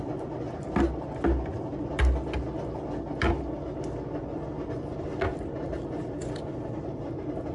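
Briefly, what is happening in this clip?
Hands rubbing barbecue sauce over a rack of ribs in a pan.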